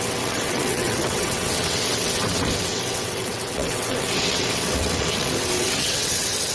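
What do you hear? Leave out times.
Mori Seiki NH6300DCG II horizontal machining center's automatic tool changer and tool magazine cycling.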